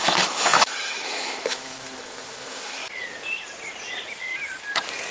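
Rustling and knocks of the camera being handled in the first second. Then a quiet woodland background with faint bird chirps and a single click near the end.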